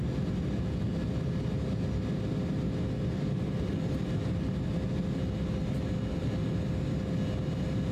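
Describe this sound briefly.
Cabin noise of an Embraer E170 at takeoff thrust, its General Electric CF34-8E turbofans giving a steady deep roar with a steady engine tone over it, through the takeoff and initial climb.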